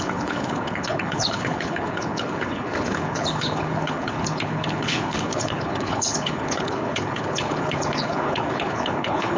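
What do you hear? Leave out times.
Eurasian collared doves pecking seed off a hard ledge, a steady scatter of quick sharp taps.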